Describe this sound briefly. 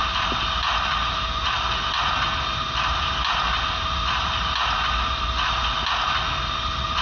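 Idle sound of a Norfolk and Western 2-8-0 steam locomotive from an HO model's Soundtraxx Tsunami 2 sound decoder.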